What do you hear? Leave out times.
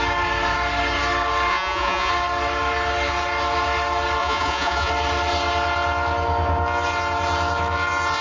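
An EMD SD40-2 diesel locomotive approaching a grade crossing, blowing its multi-note air horn.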